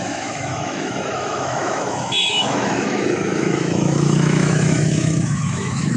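Street traffic: small motorcycles and a van passing close by, the motorcycle engines growing louder about halfway through. A brief high-pitched tone sounds about two seconds in.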